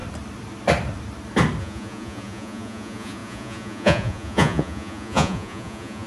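Sharp metal knocks and clunks as iron moulding flasks of sand-casting moulds are handled and set down. There are about eight hits: three in quick succession, a pause, then five more, over a steady factory hum.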